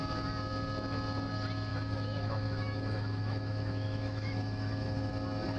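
Cabin drone of a CRJ200 regional jet in flight: its rear-mounted General Electric CF34 turbofans and the airflow give a steady, loud hum with a strong low note and several held tones above it.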